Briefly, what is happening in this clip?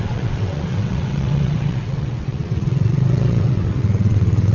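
Street traffic.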